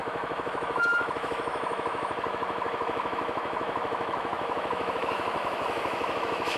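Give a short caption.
Honda CBX 250 Twister's single-cylinder four-stroke engine idling steadily, with a fast even pulse, while traffic passes.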